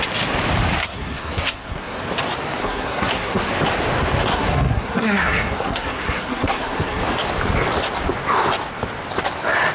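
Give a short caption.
Running footsteps scrambling up a rocky, leaf-strewn trail, with irregular knocks and rubs of a handheld camera jolting at each stride.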